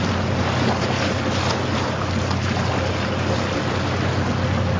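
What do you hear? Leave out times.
Wooden motorboat under way: the inboard engine runs steadily beneath the rush of water along the hull and wind buffeting the microphone.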